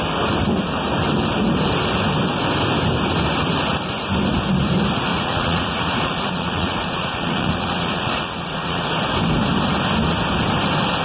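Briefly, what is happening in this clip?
Heavy thunderstorm downpour: a steady hiss of rain with thunder rumbling underneath several times.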